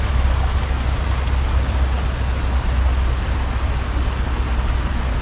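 Small river flowing: a steady, even rush of water with a low rumble underneath.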